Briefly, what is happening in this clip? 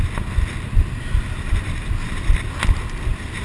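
Wind buffeting a chest-mounted GoPro HD2 on a bicycle at speed: a steady low rumble, with a few light clicks scattered through it.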